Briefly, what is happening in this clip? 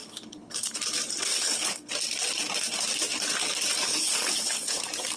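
Crinkling and rustling of a plastic bag of dried cranberries being handled, with sharp clicks and taps, and a plastic lid being pulled off a sour cream tub.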